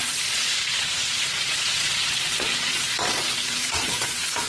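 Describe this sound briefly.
Crab pieces sizzling in hot oil in a wok, with a spatula scraping and knocking against the pan now and then as they are stirred.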